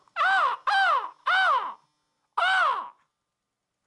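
A crow cawing five times, each caw rising and then falling in pitch, the last one after a short pause.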